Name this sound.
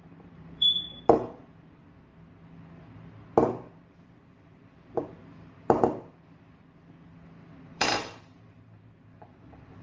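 hammer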